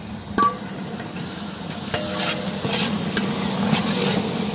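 A sharp metal clink about half a second in, then a long metal ladle stirring thick onion-tomato masala in a large aluminium pot, scraping and sizzling.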